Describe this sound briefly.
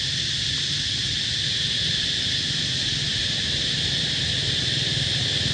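Chorus of insects keeping up a steady, high-pitched drone, with a low hum underneath.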